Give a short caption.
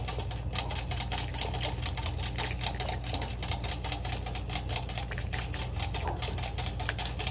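Rabbit drinking from a cage water bottle's metal sipper spout.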